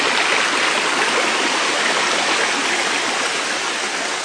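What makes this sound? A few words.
stream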